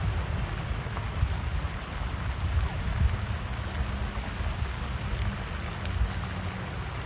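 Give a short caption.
Pond fountain's jet of water falling back onto the pond surface: a steady, rain-like splashing with an uneven low rumble underneath.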